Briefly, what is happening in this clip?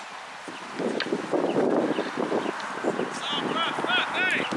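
Indistinct shouts and calls from players and spectators at an outdoor soccer game, coming in short scattered bursts over a steady background hum of the field.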